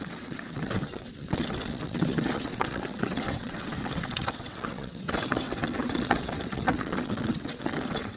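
Mountain bike riding fast down a rough trail: tyres running over dirt and roots, with the chain and frame clattering and wind on the microphone. The noise briefly drops away twice, about a second in and again around four and a half seconds in.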